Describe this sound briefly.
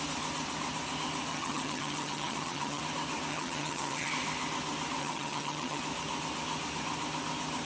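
Z-fold hand towel paper production line running: a steady machine hum with several held tones.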